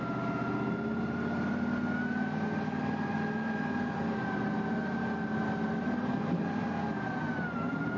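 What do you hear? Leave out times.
ASCOD tracked armoured vehicle driving on a dirt track, heard from on top of the hull: a loud, steady diesel and running-gear noise.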